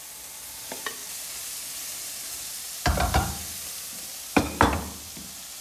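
Chicken and mixed vegetables sizzling in a hot frying pan on a gas hob as the vegetables are tipped in from a metal bowl. Two short bursts of knocks, about two and a half and about four seconds in, from the bowl and wooden spoon striking the pan.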